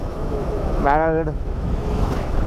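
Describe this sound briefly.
Moving motorcycle at about 45 km/h: steady wind rush on the microphone over the engine and tyre noise.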